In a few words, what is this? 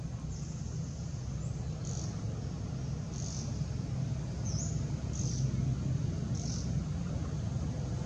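outdoor ambience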